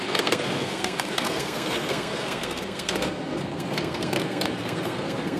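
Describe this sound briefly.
Heavy rain pelting a car's roof and windshield, heard from inside the car: a dense steady hiss dotted with many sharp, irregular hits of drops striking the glass and metal.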